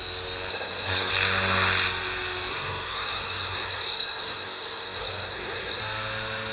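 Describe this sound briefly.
Align T-Rex 450 Pro electric RC helicopter in flight: a steady motor and rotor whine.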